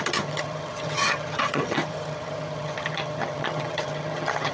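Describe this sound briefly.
Small plastic clicks, taps and short scrapes of 3D-printed PLA and ABS brake-caliper parts being handled and their printed bolts turned by hand, with a few louder rattling scrapes, over a steady low hum.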